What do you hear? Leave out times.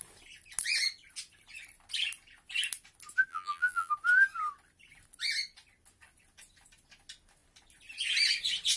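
Caged cockatiels and budgerigars calling, with scattered harsh chattering squawks.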